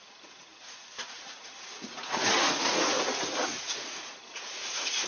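Plastic packaging and cardboard rustling and scraping as a wrapped bicycle frame is pulled up out of its shipping box, with scattered small knocks; the rustling is loudest from about two to three and a half seconds in, with a shorter burst about four and a half seconds in.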